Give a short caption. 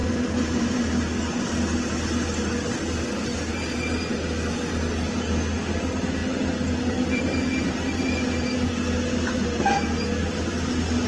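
Hydraulic excavator's diesel engine running steadily under digging load, with a low hum and whine throughout.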